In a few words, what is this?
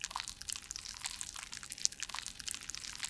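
spatula scraping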